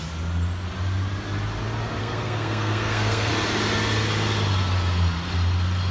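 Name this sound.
bus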